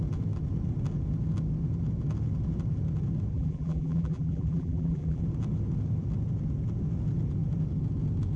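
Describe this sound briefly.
Cabin noise of a Boeing 777-300ER during its takeoff roll and initial climb, heard from a rear window seat: a loud, steady low rumble from the GE90 engines at takeoff thrust.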